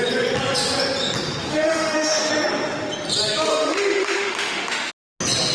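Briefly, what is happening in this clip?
Live sound of a basketball game in a gymnasium: the ball bouncing on the hardwood court amid players' voices, echoing in the hall.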